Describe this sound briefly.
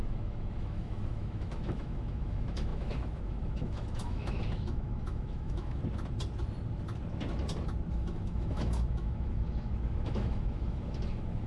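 VDL city bus driving through town, heard from the driver's cab: a steady low engine and road rumble, with frequent small clicks and rattles from the cab fittings.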